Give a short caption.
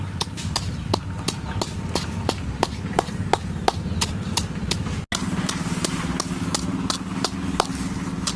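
Wooden pestle pounding chilies in a coconut-shell mortar.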